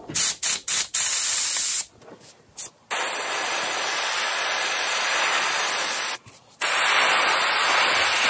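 Airbrush spraying paint: a few short spurts of air, then long steady hisses with a brief break about six seconds in.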